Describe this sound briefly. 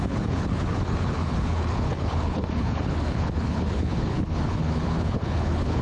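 Twin-turbocharged Nissan 350Z 3.5-litre V6 running hard on the move, its pitch repeatedly rising and falling, over steady road and wind noise.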